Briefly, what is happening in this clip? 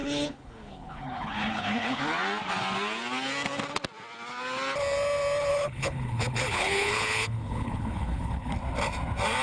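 Mazda RX-7 drift car's engine revving hard, rising and falling again and again through slides, over tyre squeal. The sound cuts abruptly several times from one stretch of driving to the next.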